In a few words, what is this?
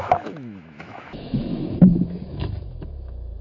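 RC airplane motor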